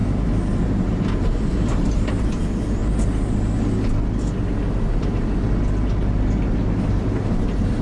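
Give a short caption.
Kubota KX121-3 mini excavator's four-cylinder diesel engine running steadily under working load as the machine spreads and rough-grades soil.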